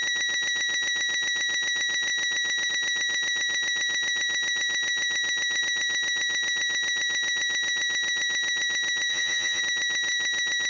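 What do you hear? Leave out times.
A boy's shrill squeal, looped into one unbroken high-pitched tone at a fixed pitch and steady loudness, with no breaths or breaks.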